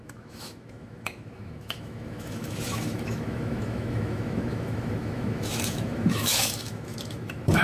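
A man gulping down a drink from a tall glass in one long, steady draught of about five seconds. There is a louder burst near the end of the drinking and a sharp knock just before the end.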